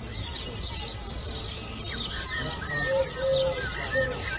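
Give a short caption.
Several birds singing and calling at once, a busy mix of short chirps and whistles.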